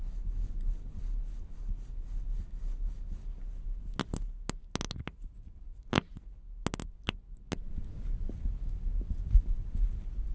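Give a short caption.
Close-miked wet, sticky sounds of lipstick and lip gloss being worked over the lips: scattered sharp clicks.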